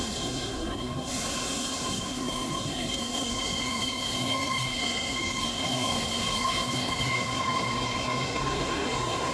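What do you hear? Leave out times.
Keihan electric train in an underground station, pulling out.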